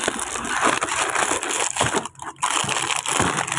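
Plastic wrappers and cardboard biscuit boxes rustling and crinkling as they are rummaged through and pulled out. The crackling is loud and continuous, with a short break a little past halfway.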